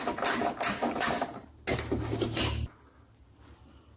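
Ratchet wrench clicking while engine-mount bolts are worked loose: a run of sharp clicks about half a second apart, then a low steady hum for about a second, then near silence.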